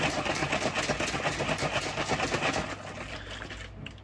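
Liquid sloshing fast and rhythmically in a 1.5-litre plastic bottle of water and fertilizer powder shaken hard by hand to dissolve the powder into a stock solution. The shaking stops about three seconds in.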